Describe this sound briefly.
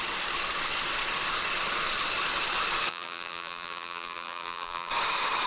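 Freshly poured liquid nitrogen boiling in a double-walled glass, a steady hiss.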